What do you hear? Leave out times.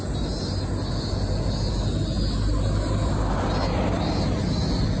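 Insects chirring steadily in a high band over a low, steady rumble.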